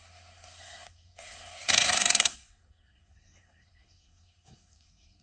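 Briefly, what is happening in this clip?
Hammer driving a nail into a peeled wooden pole.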